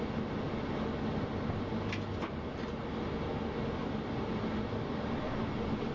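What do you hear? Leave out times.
Jet airliner engines running at taxi power as the aircraft rolls by: a loud, steady engine noise with a held hum.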